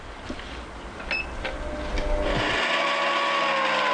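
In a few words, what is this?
meat grinder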